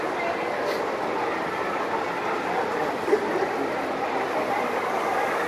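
Battery-powered toy train running along plastic track, over a steady din of background voices. A brief knock comes about three seconds in.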